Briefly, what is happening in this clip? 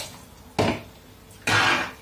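Metal ladle and glass jars knocking and clinking against a cooking pot and a plastic funnel while hot curried courgettes are ladled into a glass jar. There are about five sharp knocks.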